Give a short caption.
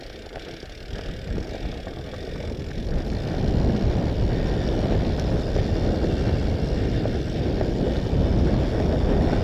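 Wind buffeting an onboard Contour HD action camera's microphone while a fat bike rolls fast over a gravel trail, with the rush of the fat tyres on loose stones. It grows louder as speed builds.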